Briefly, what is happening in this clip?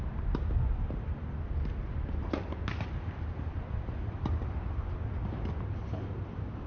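Tennis ball hit with rackets during a rally: scattered sharp pops.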